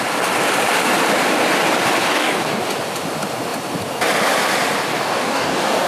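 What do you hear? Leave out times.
Waves washing onto a sandy shore.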